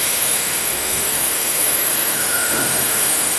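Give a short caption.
Steady machine noise of a running automated wood-handling conveyor line: an even hiss over a faint low hum.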